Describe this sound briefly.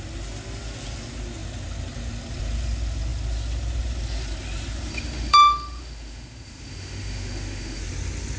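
Diesel engines of small crawler bulldozers and a dump truck working, a steady low rumble that rises and falls.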